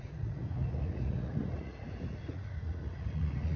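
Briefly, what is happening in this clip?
Double-stack container well cars of a CSX intermodal freight train rolling past: a steady, loud rumble of steel wheels on the rails with a rhythmic clickety-clack.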